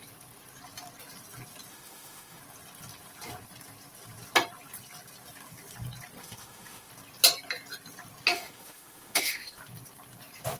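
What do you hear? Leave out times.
Metal spatula knocking and scraping against a metal wok while a fish stew in yellow spice sauce is stirred.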